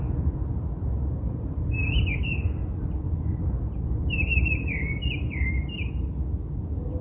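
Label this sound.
bird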